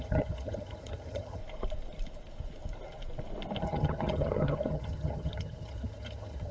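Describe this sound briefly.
Underwater sound.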